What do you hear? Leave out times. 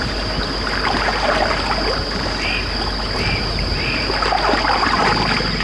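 Spectacled caimans splashing and sloshing in shallow muddy water as they seize fish, in several separate bouts of splashing. A steady high-pitched whine runs underneath.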